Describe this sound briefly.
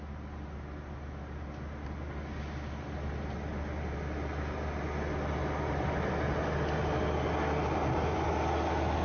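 Volvo FH16 dump truck's diesel engine pulling under load as the truck approaches, with the heavy rumble of the truck and its tyres on the dirt road.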